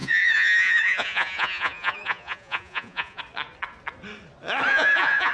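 A man laughing hard: a high, drawn-out cackle, then a long run of quick, short 'ha' bursts, and a second loud cackle near the end.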